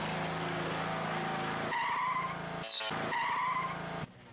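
An engine running steadily, with two short high squeals about two and three and a half seconds in. The sound drops sharply to a much lower level near the end.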